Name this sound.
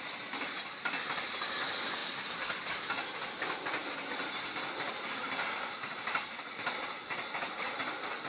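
freight train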